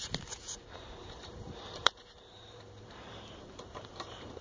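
Handling noise of a phone being held: a few light knocks and rustles, then one sharp click about two seconds in, followed by faint low background noise.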